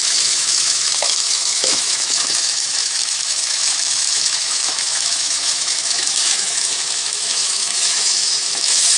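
Fried potato pieces sizzling in a pan of soy and tomato sauce, stirred with a wooden spatula that gives a few faint scrapes and taps. The sizzle grows louder near the end.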